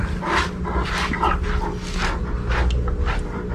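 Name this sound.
dog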